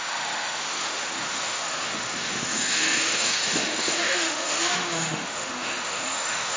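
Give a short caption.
RC model airplane's small engine running at low throttle while it taxis on grass, its pitch rising and falling repeatedly as the throttle is worked.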